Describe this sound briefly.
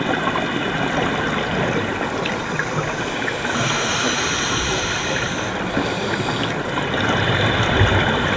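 Underwater ambience of a scuba dive: a diver's regulator breathing in slow cycles.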